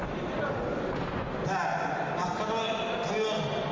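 Voices in a sports hall: a background of crowd chatter, with men's voices calling out more clearly from about halfway through.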